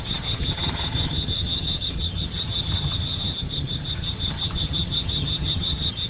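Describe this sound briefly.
Forest birdsong ambience.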